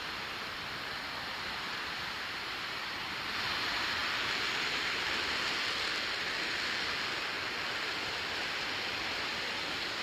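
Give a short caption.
RS-25 liquid-hydrogen/liquid-oxygen rocket engine firing steadily in a ground hot-fire test: a loud, continuous rushing noise with no break.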